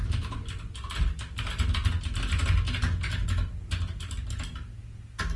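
Typing on a computer keyboard: a quick, uneven run of keystrokes that slackens briefly before picking up again near the end.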